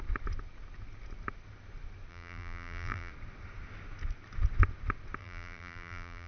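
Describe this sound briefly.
A mountain bike descending a rocky dirt trail, heard from a helmet-mounted camera. There is a steady low wind rumble on the microphone, and the bike rattles and knocks as it rolls over rocks and ruts.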